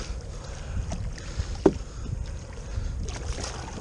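Wind rumbling on the microphone and water sloshing around a plastic fishing kayak, while a hooked striped bass splashes at the surface beside it as it is reeled in. A single sharp knock comes about two seconds in.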